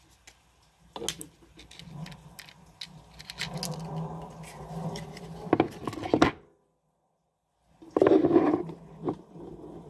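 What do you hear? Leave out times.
Handling noise from a Sig Sauer P365 pistol and its holster: sharp clicks, knocks on a wooden tabletop and rustling as they are set down and fitted together.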